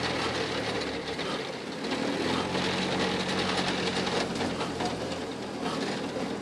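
Old Pontaubault stationary engine being turned over without catching: a fast, steady mechanical clatter from its crank and valve gear over a low hum. The crew suspect it has lost its fuel prime or run its tank dry.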